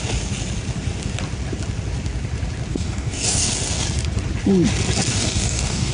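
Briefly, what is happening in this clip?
Clams on a charcoal grill sizzling and bubbling in their shells as scallion oil is spooned onto them.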